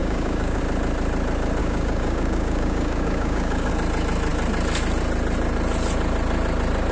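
Vehicle engine running with a steady, even drone.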